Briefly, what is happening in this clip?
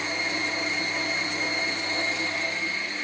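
Electric stand mixer running, its beater creaming softened butter and sugar in a steel bowl.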